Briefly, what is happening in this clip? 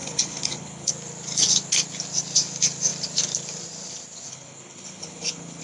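Split young coconut leaf strips rustling and crinkling as they are folded and pulled through a weave by hand.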